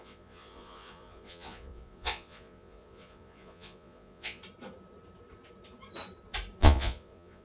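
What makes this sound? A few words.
knock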